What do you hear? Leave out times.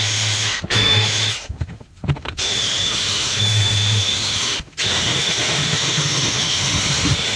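DeWalt brushless angle grinder grinding paint and rust off a bush hog's steel deck: a steady high whine over harsh grinding noise.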